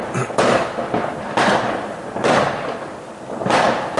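Fireworks going off: a string of about five sharp bangs at uneven gaps of roughly half a second to a second, each trailing off in an echo.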